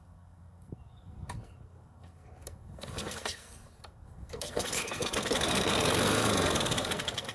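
Lawn mower's Briggs & Stratton engine, primed by fuel poured straight into the carburettor: about four and a half seconds in it catches and runs for roughly three seconds, getting louder and then fading as it dies out on the primed fuel alone.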